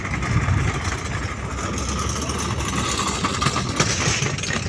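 Steady outdoor traffic noise from cars in a car park, a low even hum of engines and tyres; it cuts off suddenly at the very end.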